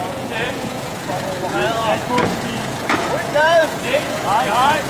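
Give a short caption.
Men's voices calling and shouting over a crowd.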